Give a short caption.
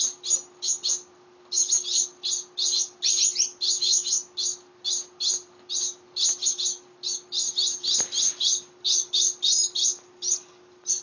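Young Gouldian finches begging to be fed: long runs of rapid, high-pitched chirps, broken by short pauses.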